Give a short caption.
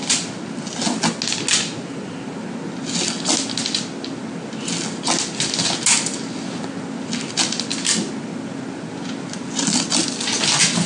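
Irregular bursts of clicking and skittering on a tiled floor: dry cat food pellets sliding across the tiles and a cat's paws scrabbling as she chases and bats them.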